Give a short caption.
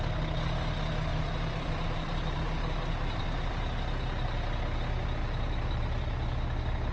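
Heavy diesel truck engine idling steadily with a deep hum.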